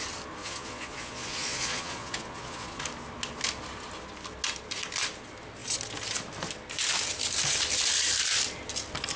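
Scissors cutting through stiff brown pattern paper, with scattered sharp snips, then a louder stretch of paper rustling and crinkling near the end as the cut pieces are handled.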